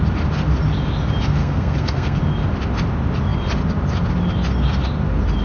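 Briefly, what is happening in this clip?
Plastic 3x3 Rubik's cube being scrambled by hand, its layers clicking in quick, irregular twists.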